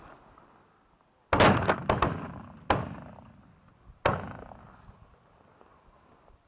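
A string of shotgun shots: a fast, overlapping cluster of four or five about one and a half seconds in, then a single shot about a second later and another near four seconds. Each shot rings out and fades.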